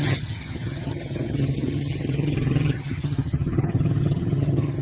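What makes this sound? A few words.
motorcycle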